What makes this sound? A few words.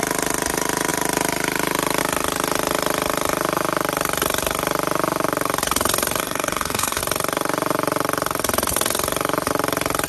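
tractor engine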